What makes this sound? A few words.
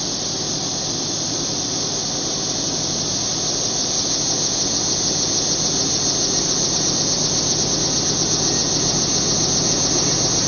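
diesel locomotive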